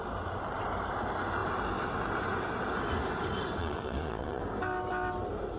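A car's engine and tyres make a loud, steady rumble as it pulls up to a gas station pump, with a short horn-like tone about four and a half seconds in. The sound is a film soundtrack played through a phone's speaker.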